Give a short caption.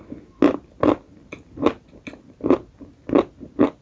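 A dry chunk of white edible clay being bitten and chewed.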